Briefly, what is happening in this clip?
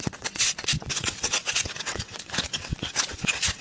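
A small wooden cutout being hand-sanded with a sanding sponge: quick, irregular scratchy rubbing strokes.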